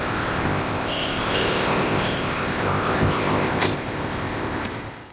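Steady traffic and vehicle noise, with a single click about three and a half seconds in, fading out near the end.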